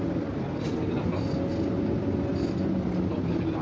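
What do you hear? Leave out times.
Loud, steady cabin noise of a moving city bus, engine and road rumble, heard from inside the bus.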